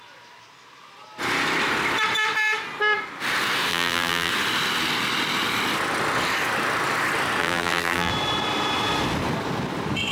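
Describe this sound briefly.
Town street sounds cut together from several short clips, each starting and stopping abruptly. There are long stretches of loud traffic noise, vehicle horns tooting a few times, and voices.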